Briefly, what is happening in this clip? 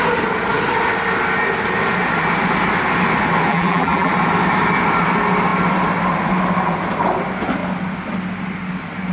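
Greater Anglia Class 379 electric multiple unit running into the platform.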